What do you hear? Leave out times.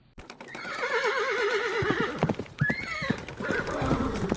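A run of animal calls. First a brown bear gives several long, low growls and roars.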